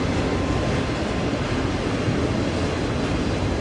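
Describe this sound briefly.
Intermodal freight train's well cars and spine cars, loaded with containers and trailers, rolling steadily past with their wheels rattling on the rails.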